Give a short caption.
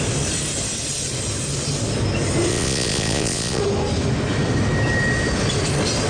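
Double-stack intermodal freight train passing at close range: the steady rumble and rattle of loaded container well cars rolling over the rails, with faint high-pitched wheel squeals now and then.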